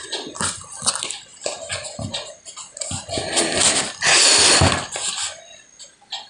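Pencil scratching on drawing paper along a small plastic ruler, with the paper and ruler being handled and shifted in short rustles; the loudest rustle comes about four seconds in.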